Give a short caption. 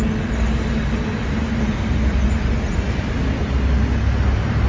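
Steady outdoor background noise, mostly a deep low rumble, with a faint humming tone that comes and goes.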